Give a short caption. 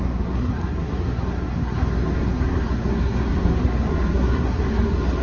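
Heavy recovery truck's diesel engine running steadily, powering the hydraulics as the rear spade legs are pressed down into the ground.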